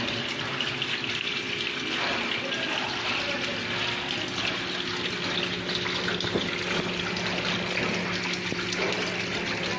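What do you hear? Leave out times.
Water curtain running down a glass pane: a steady rush of falling water, with a low steady hum underneath.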